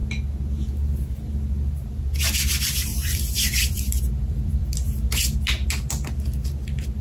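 Tarot cards handled and shuffled by hand, faint: a click at the start, a rustle of cards sliding against each other for about two seconds, then a string of sharp snaps and taps as the cards are worked, over a low steady hum.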